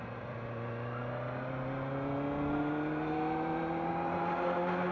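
Kawasaki ZX-6R inline-four engine accelerating under steady throttle, its pitch rising gradually and getting a little louder.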